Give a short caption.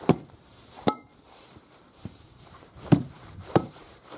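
Hammer blows on the sidewall of a rusted-on tractor tyre, beating the bead loose from its steel rim.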